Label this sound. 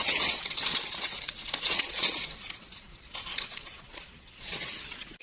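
dry leaves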